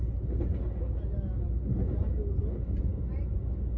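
Steady low rumble of a moving VIA Rail passenger train, heard from inside the coach.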